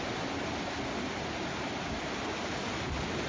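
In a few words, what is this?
ocean waves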